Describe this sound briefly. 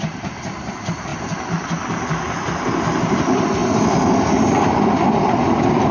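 Narrow-gauge steam locomotive 99 773 working toward the listener, its rhythmic exhaust chuffs growing louder and building into a loud continuous hiss of steam.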